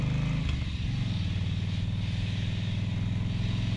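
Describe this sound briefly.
Motorcycle engine pulling away and accelerating through the gears.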